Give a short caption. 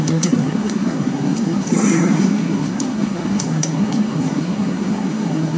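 Scattered light metallic clicks and taps as a harmonic balancer puller is fitted and adjusted by hand on a Jeep 4.0 inline-six's crankshaft balancer.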